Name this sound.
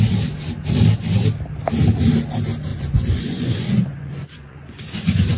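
paint roller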